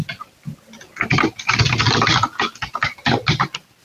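Typing on a computer keyboard: a quick, faint run of keystrokes starting about a second in.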